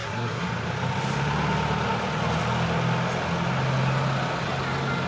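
Road traffic passing close by: a jeepney and then a light box truck with a motorcycle drive past, their engines making a steady low hum. The hum grows louder about half a second in and eases near the end.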